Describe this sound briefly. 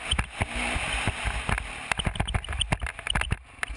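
Dirt bike engine running at changing speeds while riding a motocross track, heard through heavy wind buffeting on a helmet-camera microphone that comes and goes unevenly.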